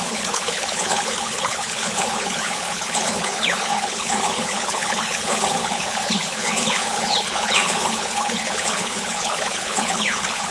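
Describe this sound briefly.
Water from a hose running and trickling steadily over a wet floor.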